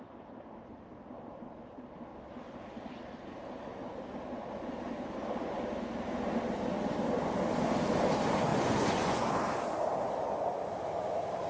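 LMS Stanier Black Five 4-6-0 steam locomotive 44871 and one coach passing at speed on the main line. The sound builds as it approaches, is loudest as it goes by about seven and a half to nine and a half seconds in, then fades as it moves away.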